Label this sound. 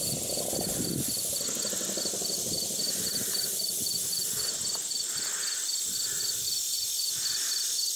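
insect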